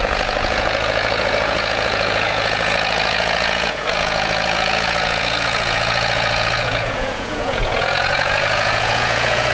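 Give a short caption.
Tractor diesel engine idling steadily close by, under a continuous din of crowd voices.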